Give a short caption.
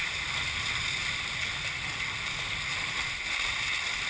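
Water rushing and splashing past the hulls of a Hobie 21SE catamaran sailing at speed through chop, with wind rumbling on the microphone.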